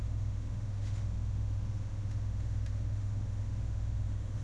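A steady low hum runs throughout, with a few faint light clicks from small metal starter parts being handled, about a second in and again around two and three seconds.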